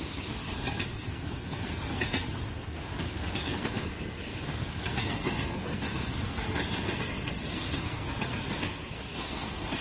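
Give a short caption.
Florida East Coast Railway freight train's cars rolling past close by, a steady rumble with the steel wheels clacking over the rail joints again and again.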